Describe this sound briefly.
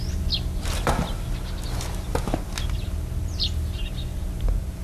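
Small birds chirping in short quick calls over a steady low hum.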